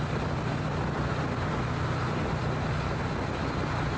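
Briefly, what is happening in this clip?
Honda CTX700N's parallel-twin engine droning steadily at a highway cruise of about 67 mph, under a steady rush of wind and road noise.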